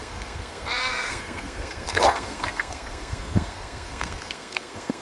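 A crow cawing: one drawn-out caw about a second in, then a sharper rising call a second later. A few faint low knocks and scattered small chirps are also heard.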